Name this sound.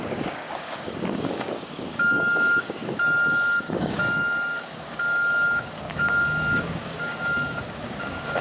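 backup alarm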